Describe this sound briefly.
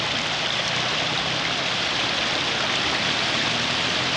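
Swollen brown floodwater rushing and churning along a riverbank, a steady noisy rush.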